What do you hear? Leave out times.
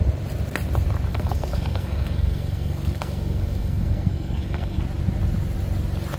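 A car's low engine rumble as its tyre rolls slowly over rubber gloves filled with water beads.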